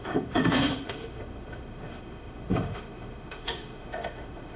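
A few light knocks and clicks of metal sway-bar end-link hardware handled and fitted by hand; the loudest knock is about a second in, with a couple of sharper clicks later.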